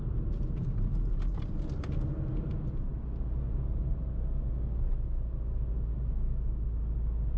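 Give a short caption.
Škoda Octavia's 1.9 TDI Pumpe-Düse inline-four turbodiesel running while the car is driven, its pitch rising and falling with load and speed over a steady low drone of tyre and road noise.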